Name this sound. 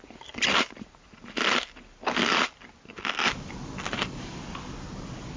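crunching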